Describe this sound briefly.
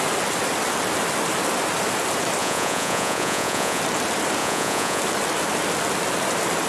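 Rain falling steadily, an even hiss with no single drops or thunder standing out.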